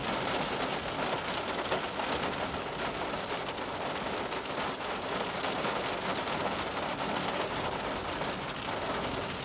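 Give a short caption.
Steady rain falling and pattering on window glass.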